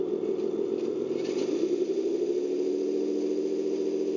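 RC crawler's electric motor and four-speed gearbox whining as the wheels spin off the ground in third speed. A brief rasp comes about one and a half seconds in, and after it the whine holds a steady pitch.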